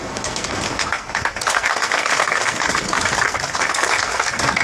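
A crowd of spectators applauding, the clapping thickening about a second in.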